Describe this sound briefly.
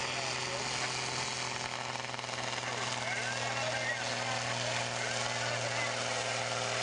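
Case 1455 tractor's diesel engine running hard under load as it pulls a weight-transfer sled down the track, a steady drone whose pitch drifts only slightly. Voices of onlookers are heard under it.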